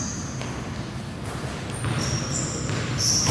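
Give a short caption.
Basketball bouncing on a wooden gym floor.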